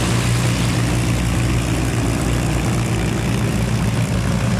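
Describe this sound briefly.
Avro Lancaster bomber's Rolls-Royce Merlin V12 piston engines being started and settling into a steady run.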